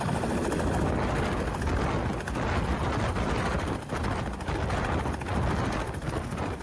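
Small two-bladed tour helicopter settling onto its landing pad, the main rotor beating in a fast, even pulse over the engine's running sound.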